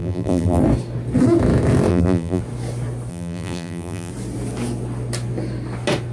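Two short scraping rustles, about half a second and one and a half seconds in, as a sheet of sublimation transfer paper is rubbed and pressed flat onto a cotton T-shirt, over a low steady hum.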